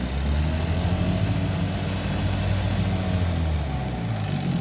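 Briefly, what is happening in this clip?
1961 Evinrude Fisherman 5.5 hp two-stroke outboard motor running under way.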